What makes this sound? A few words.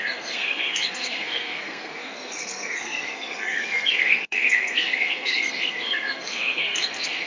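songbirds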